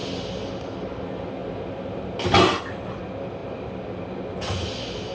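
Steady running rumble and hum of a Metro-North M7 electric railcar heard inside its small restroom, broken by one short, loud noise of about half a second a little before the middle and a fainter one about two seconds later.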